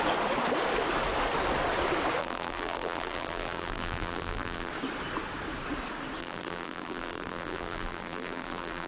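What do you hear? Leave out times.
Shallow creek water rushing and rippling over rocks, a steady noise.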